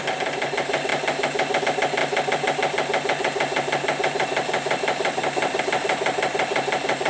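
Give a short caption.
Stuart triple expansion model marine steam engine running steadily on live steam, a fast even beat of exhaust and mechanical knocks. It knocks a little because it is not yet fully run in, and triple expansion engines are a bit rattly by nature.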